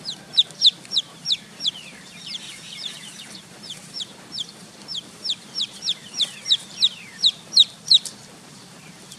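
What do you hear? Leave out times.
Baby chicks peeping.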